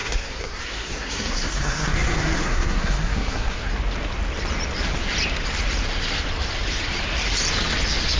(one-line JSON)
{"title": "Novigrad, Croatia - meanwhile small town by the sea is still breathing air of dreams", "date": "2013-07-18 04:54:00", "description": "ride and walk at dawn, streets sonic scape with seagulls and air conditioners, pine trees and sea side sounds at the time, when light is purple blue, thousands of birds overnighting on old pine trees", "latitude": "45.32", "longitude": "13.56", "altitude": "5", "timezone": "Europe/Zagreb"}